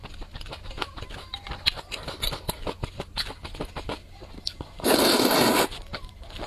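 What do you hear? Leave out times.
Close-miked eating of a spicy noodle soup.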